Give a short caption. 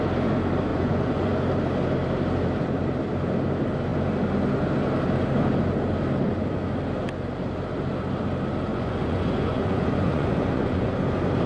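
Peterbilt 389 semi tractor's diesel engine running steadily with a deep, even rumble.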